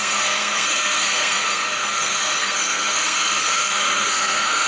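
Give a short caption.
Boeing C-17 Globemaster III's four Pratt & Whitney F117 turbofan engines running at taxi power as the airlifter rolls past.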